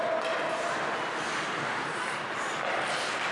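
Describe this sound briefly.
Ice hockey game sound in a large arena: a steady wash of skates on ice and crowd noise.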